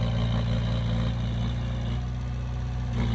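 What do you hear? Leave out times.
Heavy diesel engine of earthmoving machinery running steadily, with a low drone and a clattering rattle.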